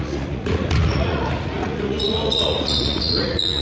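A basketball bouncing hard on a hardwood gym floor about a second in, over the chatter of spectators. In the second half come several short, high, shrill sounds.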